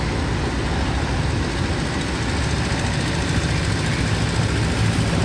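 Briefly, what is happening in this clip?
Engines running steadily, a low drone under a wash of broad noise.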